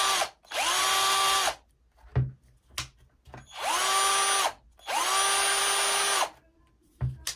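12-volt two-speed cordless drill-driver motor whining in five short trigger pulls, each spinning up quickly and then holding a steady pitch. Between the runs there are sharp clicks as the gear selector is switched. The drill runs in both its speed ranges and spins higher in one gear than in the other.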